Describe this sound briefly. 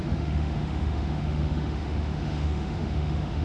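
Cruise ship's engines running as it pulls away from the quay: a steady low hum with a deep, regular throb beneath it.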